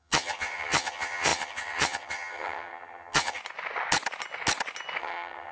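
Smith & Wesson M&P 15-22 semi-automatic .22 LR rifle firing about ten shots at an uneven pace, starting under half a second in with a short pause near the middle. Each hit is followed by a brief metallic ring, as of rounds striking steel targets.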